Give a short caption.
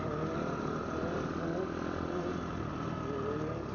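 Small mini trail bike engines running as a group rides, with many short revs rising in pitch one after another, over a steady low rush of riding noise.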